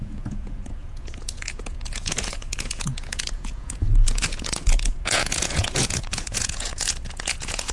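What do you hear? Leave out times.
Close-miked ASMR mouth sounds from pursed lips and tongue: runs of fast, fine clicks.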